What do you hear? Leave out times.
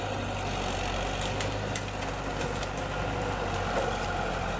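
Engine of an off-road, four-wheel-drive bucket truck running steadily, with a couple of sharp clicks.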